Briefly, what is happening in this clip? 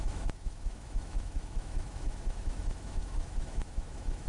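Paintbrush dabbing oil paint onto a stretched canvas on an easel.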